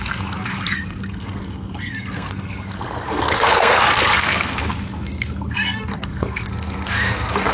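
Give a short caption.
Small waves lapping and washing over a pebble lakeshore.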